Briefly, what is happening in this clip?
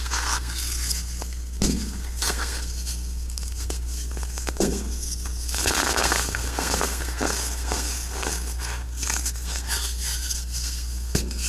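Hands crushing and crumbling lumps of compressed baking soda into powder.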